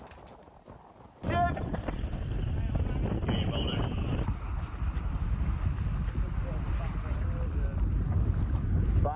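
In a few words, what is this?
sailboat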